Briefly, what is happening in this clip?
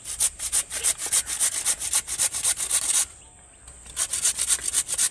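Raw peeled potato being grated on the coarse, large-holed side of a flat stainless-steel grater.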